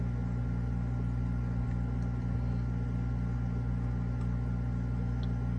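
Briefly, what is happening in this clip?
Steady low mechanical hum of running aquarium equipment, with a faint regular pulsing in it.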